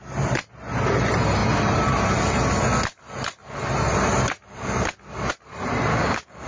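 Pneumatic nail gun firing nails into siding boards as a board is fastened to the wall: a string of sharp shots at irregular spacing, some in quick pairs.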